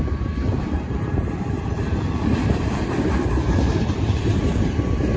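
Double-stack intermodal freight cars rolling past a grade crossing: steel wheels running on the rails in a loud, steady noise.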